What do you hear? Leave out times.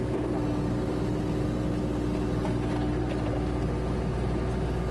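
Hitachi mini excavator's diesel engine running steadily under the cab, with a hydraulic whine that breaks off now and then as the boom and bucket move soil.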